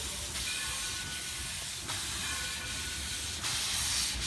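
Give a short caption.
Chime steam whistle of Black River & Western steam locomotive No. 60 blowing for the road crossing: a brief toot.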